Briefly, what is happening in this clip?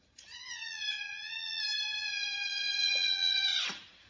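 A kitten meowing.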